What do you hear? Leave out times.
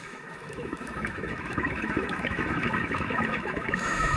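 Scuba diver breathing through a regulator underwater.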